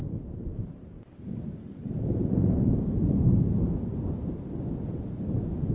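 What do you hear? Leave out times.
Thunder.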